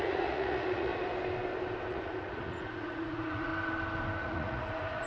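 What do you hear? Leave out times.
Boeing 777-200's twin jet engines whining at low taxi power as the airliner taxis.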